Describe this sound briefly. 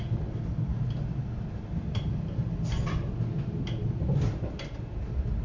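Diesel railcar running along the track, a steady low rumble of engine and wheels with irregular sharp clicks and knocks from the running gear.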